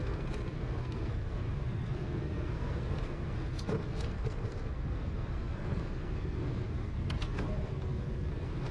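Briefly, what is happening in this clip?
Wind buffeting the microphone and bicycle tyres rolling on asphalt at speed, a steady low rumble.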